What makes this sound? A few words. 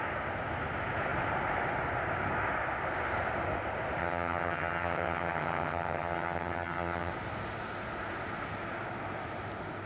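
jet engine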